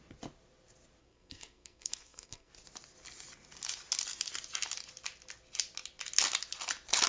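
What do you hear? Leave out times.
Foil wrapper of a 2006 Fleer Ultra football card pack being torn open and crinkled by hand.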